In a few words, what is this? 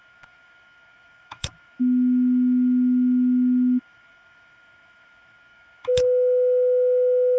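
test tone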